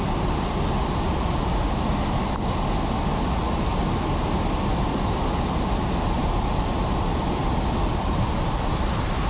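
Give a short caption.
Steady roar of a large waterfall in full flow, with its rocky stream rushing below it: a constant low rumble of falling water.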